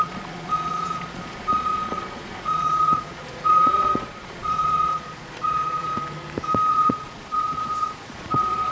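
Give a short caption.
Manitou telehandler's engine running as it manoeuvres.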